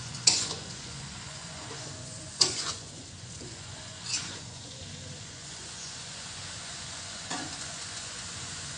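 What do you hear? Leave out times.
Napa cabbage stir-frying in a wok with a steady sizzle.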